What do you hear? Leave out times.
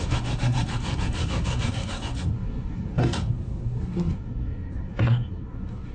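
Daikon radish grated on a stainless steel box grater.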